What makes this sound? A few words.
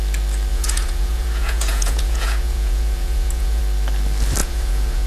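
computer keyboard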